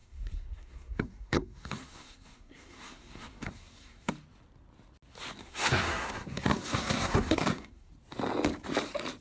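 Handling noise on the camera's microphone: knocks and clicks, then loud rubbing and rustling about six seconds in and again near the end as a hand brushes against the phone.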